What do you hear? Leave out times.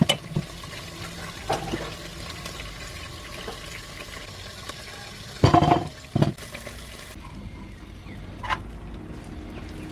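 Fish steaks frying in hot oil in a nonstick pan.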